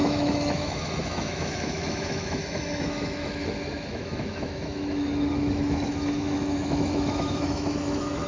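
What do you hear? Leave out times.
Liebherr 746 crawler dozer's diesel engine running steadily.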